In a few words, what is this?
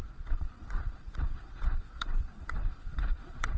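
footsteps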